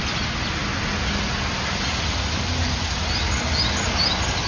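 Small birds chirping, a few short high notes in the second half, over a steady low street-side background noise.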